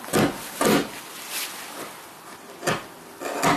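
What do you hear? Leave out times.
Hand tools scraping, scribing and paring the edge of a Baltic birch plywood panel, in short irregular strokes.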